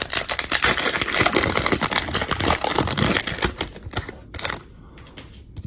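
1992-93 SkyBox basketball trading cards and their pack being handled: dense, rapid clicking and crinkling for about four seconds, then only a few scattered clicks.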